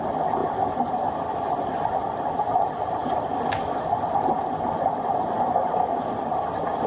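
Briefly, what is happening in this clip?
Steady muffled rushing of water heard underwater through a camera lying on the bottom of a swimming pool, with a few faint ticks.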